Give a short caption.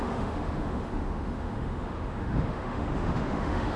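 Steady rush of wind on a handlebar-mounted action camera's microphone while cycling, mixed with the traffic noise of cars on the road alongside. It cuts in suddenly.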